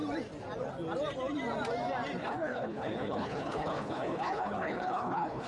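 Several people talking over one another: background chatter of voices, with no single clear speaker.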